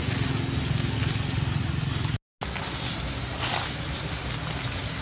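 Steady high-pitched drone of forest insects such as cicadas, an even hiss with a low hum beneath it. The sound cuts out for a moment just before halfway.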